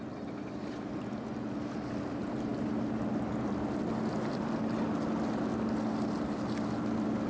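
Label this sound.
ship engine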